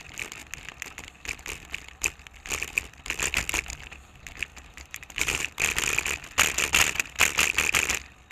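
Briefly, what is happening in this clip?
Bicycle and its mounted camera rattling and clicking as the bike rolls along an asphalt street.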